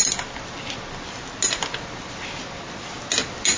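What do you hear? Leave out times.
Metal spanner on the brass fill-valve nut of an airgun regulator body being tightened: about six sharp metallic clicks and clinks, irregularly spaced, as the spanner is set on and turned.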